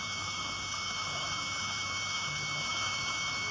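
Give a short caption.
Steady hiss of a surgical suction aspirator drawing air and fluid at the operating site.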